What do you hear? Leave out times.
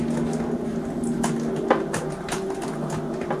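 Irregular sharp clicks and taps, about a dozen, from a northern cardinal feeding at a clear plastic window feeder: its beak picks at and cracks sunflower seeds against the tray. A steady low hum runs underneath.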